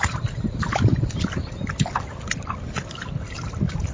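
Footsteps wading through shallow water and mud on a tidal flat: irregular small splashes and clicks over a low rumble.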